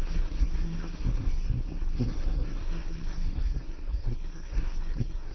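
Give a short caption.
Wind rushing over an action camera's microphone as an e-mountain bike rolls along a muddy forest track, with the tyres and bike rattling over the ground.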